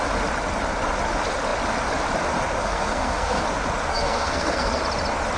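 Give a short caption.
Small river rushing steadily over shallow rapids, a constant even rush of water.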